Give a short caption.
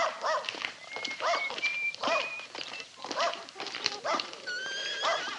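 Farmyard animals calling: a run of short pitched calls.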